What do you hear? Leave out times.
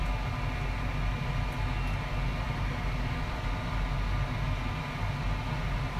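Commercial wok stove running: a steady, even noise with a deep rumble, from the gas burner and kitchen ventilation, with a few faint clicks.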